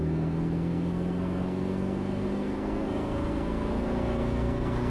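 Austin Healey 100M's four-cylinder engine pulling under acceleration with the top down, its pitch rising steadily as the revs climb, over road and wind noise.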